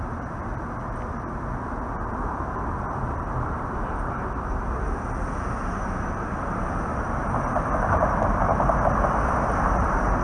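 Vintage PCC streetcar approaching on its tracks. Its running noise grows steadily louder, and a rapid rattle of wheels on rail comes in about two-thirds of the way through.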